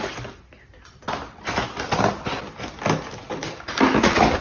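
Cardboard packaging from an iMac box being lifted out and handled: irregular rustling and scraping, loudest about four seconds in.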